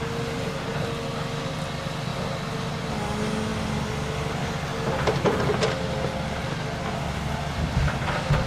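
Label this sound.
excavator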